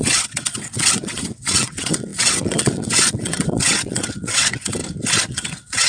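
Ice chisel striking down into the ice to reopen a refrozen net hole, sharp chopping and crunching strikes about two to three a second.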